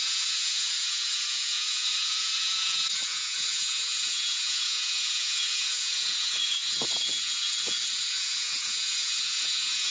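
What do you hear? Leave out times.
Electric angle grinder with an abrasive disc sanding paint off a motorbike alloy wheel rim: a steady hissing grind with a faint motor whine.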